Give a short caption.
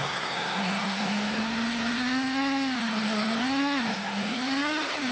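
Skywalker AX2814 brushless outrunner motor, driven by a 40A ESC, spinning its propeller on a test stand: a whine over a rushing of air from the prop.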